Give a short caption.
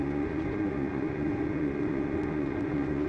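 Airbus A330-200's Pratt & Whitney PW4000 turbofan engines heard from inside the cabin as the aircraft rolls on the runway: a steady hum of unchanging pitch over a rushing noise.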